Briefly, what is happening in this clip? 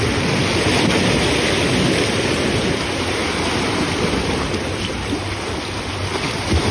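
Sea waves washing against a rocky shore, with wind on the microphone.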